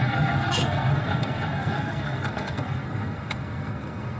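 Car driving, its engine and road noise heard from inside the cabin as a steady low rumble that grows gradually quieter. A short sharp click about a second in.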